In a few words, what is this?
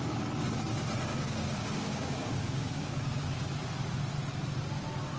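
background rumble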